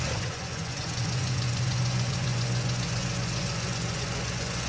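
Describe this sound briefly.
Electric motor on a homemade RC truck running steadily with a low, rapidly pulsing hum.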